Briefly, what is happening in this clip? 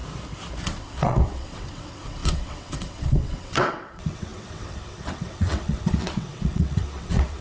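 A knife being forced through a raw pumpkin's hard rind and flesh on a wooden table: crunching and cracking as the blade works down, with scattered sharp knocks of the knife and pumpkin against the tabletop.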